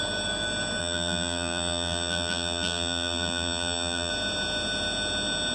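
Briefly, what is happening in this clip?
Three-phase induction motor driven by an ABB ACS355 variable-frequency drive, running with a steady electrical whine made of several held high tones.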